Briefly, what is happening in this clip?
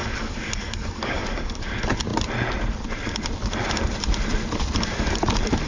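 Specialized Enduro mountain bike descending a rough dirt singletrack: tyres rolling over leaves, roots and rocks, with steady clattering and rattling from the bike as it goes over the rough ground.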